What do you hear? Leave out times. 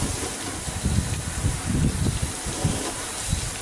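Water spraying from a garden-hose-fed PVC spray wand in fine jets.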